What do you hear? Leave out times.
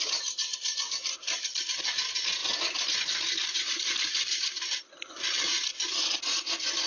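Lathe chisel cutting a spinning green oak blank: a fast, even ticking chatter as the edge catches the wood on every turn, the blank having slipped on its drive centre.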